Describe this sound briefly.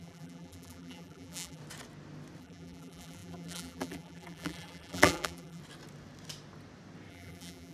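A knife cutting through a nut-topped glazed doughnut in a cardboard box: scattered crunches, rustles and taps.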